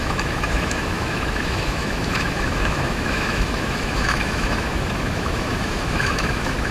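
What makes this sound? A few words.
river water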